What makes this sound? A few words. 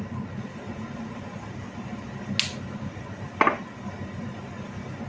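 kitchen utensils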